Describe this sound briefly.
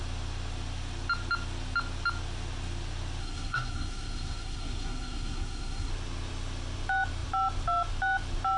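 TCL LX smartphone's dial pad playing DTMF keypad tones as a phone number is keyed in.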